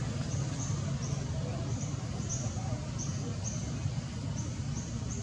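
Outdoor forest ambience: short, high-pitched chirps repeat about twice a second over a steady low rumble.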